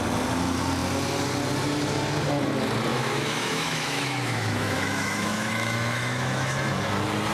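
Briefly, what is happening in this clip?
A line of race cars pulling away one after another, their engines accelerating past in overlapping rising and falling notes.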